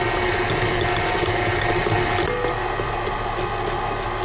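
KitchenAid tilt-head stand mixer running, its beater whipping butter, powdered sugar and milk into buttercream in a glass bowl. The motor hum is steady, then steps down and gets a little quieter about halfway through.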